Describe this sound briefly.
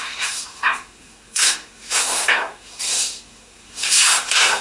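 Sheets of paper being handled and shuffled: a string of short, irregular rustles and crinkles.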